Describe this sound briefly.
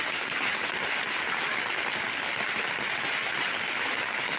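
Heavy rain falling steadily on leaves and ground, an even hiss with scattered sharper drop hits.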